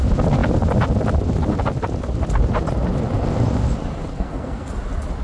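Wind buffeting the microphone: a loud, irregular low rumble with scattered crackles, easing off about four seconds in.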